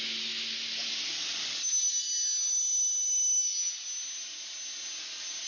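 Automatic corner-connector cutting saw running a cut in auto mode, its blade sawing through a metal profile: a harsh, high-pitched noise with a thin steady whine. It grows loudest about one and a half seconds in and falls away about three and a half seconds in.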